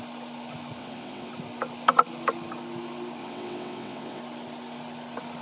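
Hand work on a small wooden drawer: a few sharp taps and clicks of tools against the wood, a cluster about one and a half seconds in and another near the end, over a steady low hum.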